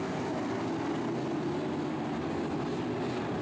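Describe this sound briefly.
A pack of pro stock dirt-track race cars running at racing speed, a steady engine sound with the pitch rising and falling as the cars accelerate and go past.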